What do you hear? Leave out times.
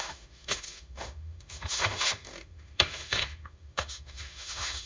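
Brown cardstock handled and cut on a sliding paper trimmer: short rasping cuts, paper rustling and small clicks.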